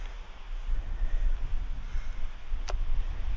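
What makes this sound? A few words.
wind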